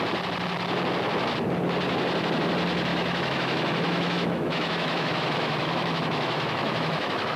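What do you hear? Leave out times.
Long bursts of machine-gun fire over the steady drone of an aircraft engine, a fighter's guns on a strafing pass.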